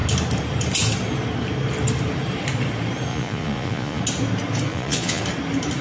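A few light clicks and taps of a steel measuring spoon against a steel mixing bowl, the sharpest about a second in, over a low steady hum.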